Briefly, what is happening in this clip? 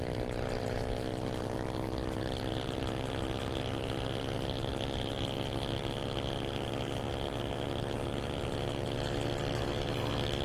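Motorcycle engine running steadily at road speed, heard from the rider's own bike with wind noise on the microphone.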